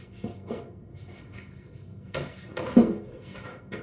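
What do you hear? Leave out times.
A wooden cabinet being handled and shifted.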